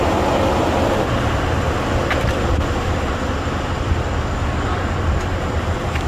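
Street ambience: a steady low rumble of idling vehicles, with a couple of short clicks around two to two and a half seconds in.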